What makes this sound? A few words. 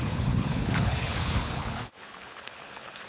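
car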